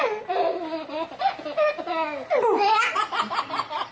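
A baby belly-laughing in a string of short, high-pitched bursts, loudest about two and a half seconds in.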